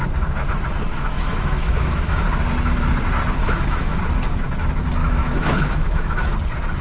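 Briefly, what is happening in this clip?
Coach engine and road rumble heard from the driver's cab while driving on a rough, unpaved stretch, the engine note rising several times as it accelerates past trucks.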